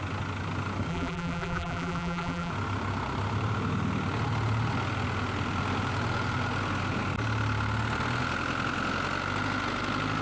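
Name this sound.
car engine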